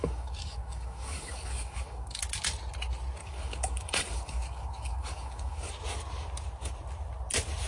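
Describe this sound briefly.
Small tinder fire of birch bark and fatwood crackling, with a few scattered sharp pops.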